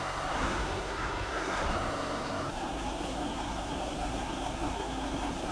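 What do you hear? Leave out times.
Water running steadily, a thin stream pouring from a pipe with a small waterfall splashing into a rocky channel.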